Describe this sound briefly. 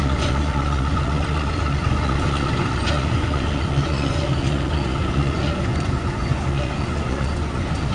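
Diesel engine of a small 2 ft gauge locomotive running with a low, steady rumble as it moves slowly away along the track, the sound fading gradually.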